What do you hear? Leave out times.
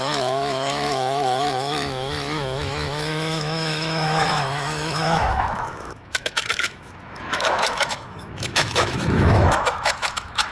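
A small petrol engine runs steadily in two stretches: first.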